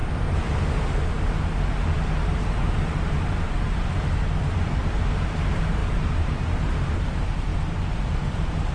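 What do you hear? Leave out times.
Steady cabin noise of an Isuzu Erga city bus cruising on a rain-soaked road: a constant low engine and drivetrain rumble under a broad hiss of tyres on wet asphalt and rain.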